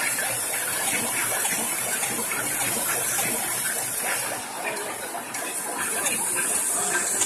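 Vibratory bowl feeder loaded with steel drywall screws, the screws rattling and shaking against the steel bowl in a loud, continuous metallic hiss of tiny clicks.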